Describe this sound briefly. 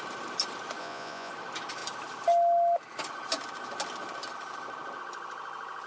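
Police car siren sounding in a rapid warble during a pursuit.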